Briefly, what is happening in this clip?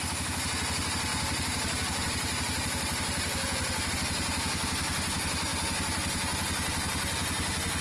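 Band saw mill running steadily as its blade cuts lengthwise through a large albasia (sengon) log. The machine's drone stays at a constant level with a fast, even low-pitched pulsing and a steady high whine.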